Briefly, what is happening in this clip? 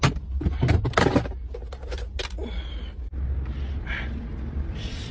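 Scattered clicks and knocks from handling the battery and its jumper-cable clamps.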